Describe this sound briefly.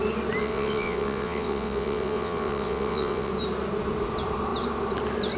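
Honeybees humming steadily at a hive entrance, many bees fanning and flying in close: the sound of an active colony.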